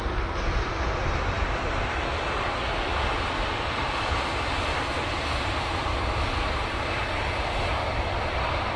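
Jet airliner's engines running at taxi power: a steady rush of engine noise over a low rumble.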